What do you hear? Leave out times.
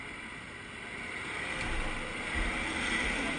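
A van drives past close by.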